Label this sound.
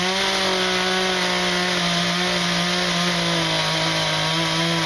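chainsaw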